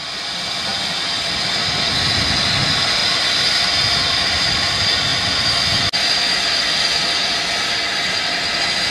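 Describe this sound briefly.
LNER B1 class steam locomotive hissing steam steadily.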